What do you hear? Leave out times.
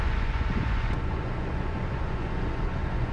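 Heavy rotator tow truck's diesel engine running steadily.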